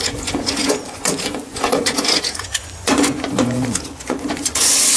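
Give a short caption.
Ratcheting socket driver clicking in short strokes as it tightens a cover screw.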